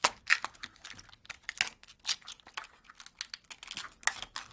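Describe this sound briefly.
Plastic ice cube tray being twisted by hand: a dense, irregular run of crackles and creaks as the plastic flexes and the frozen cubes crack loose from their cells.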